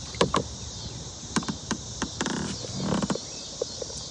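Steady high-pitched insect chorus from the wooded riverbank, with a scattering of light knocks and clicks.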